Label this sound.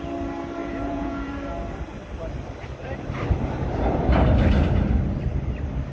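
train horn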